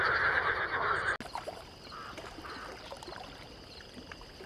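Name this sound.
frog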